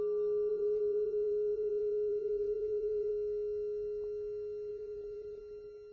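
A struck metal car part ringing out: one clear, steady tone with faint higher overtones that slowly fades away. A few light ticks come near the end.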